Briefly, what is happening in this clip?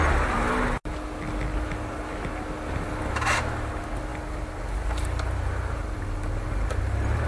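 UAZ-469 engine revving under load as it pushes through deep snow.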